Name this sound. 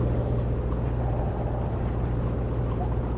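boat engine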